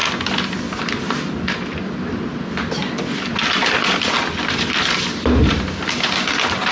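Paper pattern pieces rustling and crinkling as they are lifted off the fabric and folded, busier in the second half. About five and a half seconds in, a single dull thump as a heavy round pattern weight is set down on the wooden table.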